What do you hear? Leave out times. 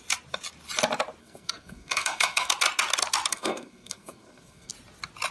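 A utility knife's snap-off blade carving into a dry, hard block of soap, crunching as chunks and crumbs break away.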